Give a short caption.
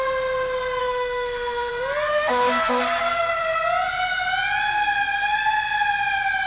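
Fire truck siren winding up.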